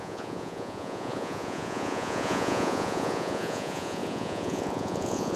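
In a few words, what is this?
surf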